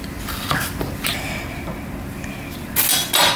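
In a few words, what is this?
knife chopping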